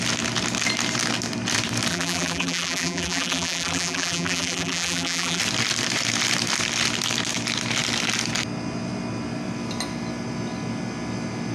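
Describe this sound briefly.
Plastic sachet of instant soup mix crinkling as it is squeezed and shaken to empty its powder into a bowl.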